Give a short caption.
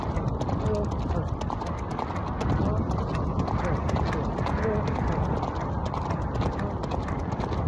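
Hoofbeats of an Arabian horse being ridden at speed on sand, a steady run of regular strikes. Wind rushes on the microphone under them.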